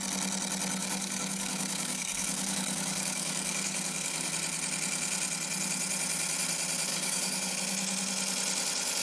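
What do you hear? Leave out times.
Wood lathe running while a McNaughton Center Saver curved coring blade cuts deep into a spinning bowl blank of dense wood.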